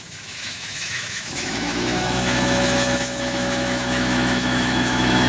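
A pancake air compressor's motor starts up about one and a half seconds in and runs with a steady droning hum, over the hiss of compressed air blowing dust out of a vacuum cleaner part.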